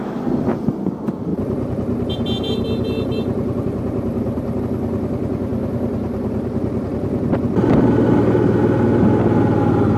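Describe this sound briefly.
Motorcycle engine running at a standstill.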